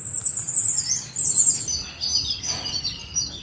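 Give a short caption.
Small birds chirping: many short, high calls repeating throughout over a steady low rumble.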